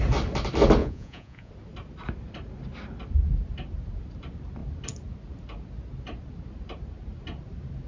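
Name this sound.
clock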